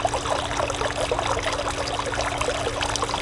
Funkhaus Nalepastr., Berlin - fountain
fountain at Funkhaus Nalepastr.
(SD702 Audio Technica BP4025)